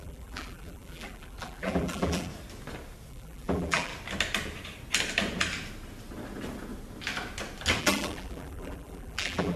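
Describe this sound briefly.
Irregular metal clunks, knocks and scraping from a ZF 5HP24 automatic transmission being taken apart by hand: the center support, a tight fit on its guides, being wiggled and slid out of the case.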